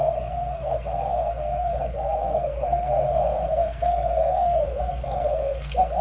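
Doves cooing almost without pause, several coos overlapping, with only brief breaks, over a steady low background rumble.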